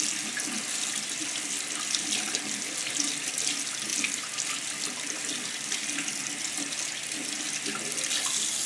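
Bathroom faucet running into a sink as hands are rubbed and rinsed under the stream. The tap is shut off near the end and the water stops suddenly.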